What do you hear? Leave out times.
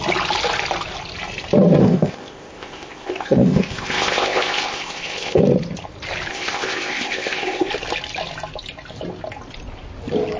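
Grapes being washed by hand in a large aluminium pot of water: water sloshing, splashing and dripping as handfuls are lifted out, with several short knocks as wet grapes drop into an empty aluminium pot.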